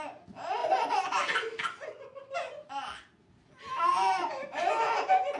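A seven-and-a-half-month-old baby laughing in two long runs of rapid laughs, with a short pause about halfway through.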